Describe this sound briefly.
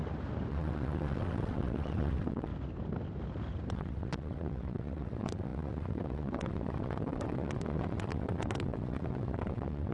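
Steady rush of wind over the microphone mixed with the car's road and engine noise while driving at speed.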